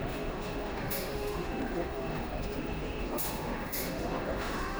cologne, butzweilerhof, restaurant of a swedish furniture manufactor
not visible on the map yet - new branch house of a swedish furniiture company - here atmo in the restaurant
soundmap nrw: social ambiences/ listen to the people in & outdoor topographic field recordings
4 July 2009